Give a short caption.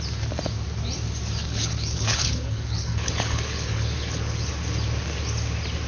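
Small birds chirping over and over in short falling notes, over a steady low hum.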